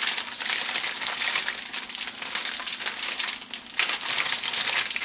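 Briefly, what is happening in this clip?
Frozen green beans shaken out of a crinkling plastic bag into a crock pot, the hard frozen pieces rattling in quick, uneven clicks. A faint steady hum runs underneath.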